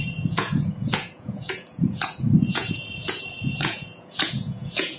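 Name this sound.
playing cards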